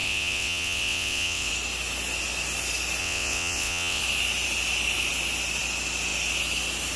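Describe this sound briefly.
High-pressure water jet from a pressure washer wand blasting a concrete pad, a steady hiss with a sharp high edge over the low, even hum of the pressure washer's engine.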